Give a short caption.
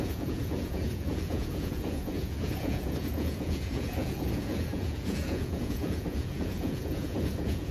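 Long freight train of open hopper wagons rolling past at a steady speed: a continuous deep rumble with the clickety-clack of wheels over the rails.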